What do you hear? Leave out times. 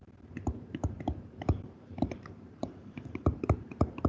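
Stylus tapping and scratching on a tablet screen while handwriting, a dense, irregular run of small clicks. Two short hisses come in the later part.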